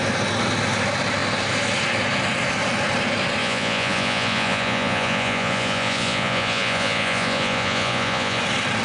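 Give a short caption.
A new Claas Jaguar self-propelled forage harvester chopping whole-crop triticale with a Direct Disc 610 header. Its engine and chopping drum run at full load as one loud, steady drone with a whine, while the chopped crop is blown out of the spout into a trailer.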